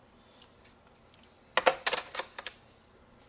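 Small clicks and light knocks of drafting tools being handled on a drawing board as a compass and a felt marker are picked up: a few light ticks, then a quick cluster of sharper clicks about one and a half seconds in.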